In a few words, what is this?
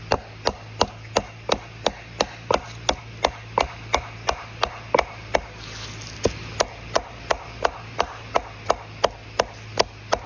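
knife chopping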